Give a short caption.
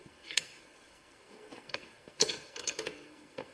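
Irregular sharp metallic clicks and knocks of a screwdriver shaft shifting in a tube-type spark plug wrench as it is levered against a spark plug that is still tight.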